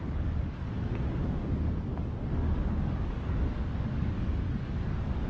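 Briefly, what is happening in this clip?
Wind buffeting the microphone over the steady wash of surf on a sandy beach.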